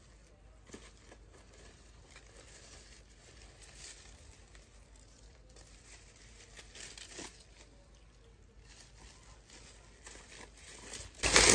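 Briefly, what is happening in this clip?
Dry banana leaves crinkling and crackling faintly as they are rolled and tied into a ring-shaped head support.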